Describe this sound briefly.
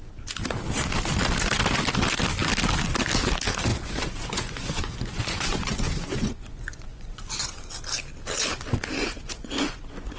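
Crisp packet crinkling in two long stretches.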